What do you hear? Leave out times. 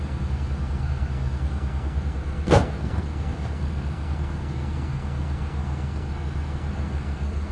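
Drill squad's boots on a parade ground.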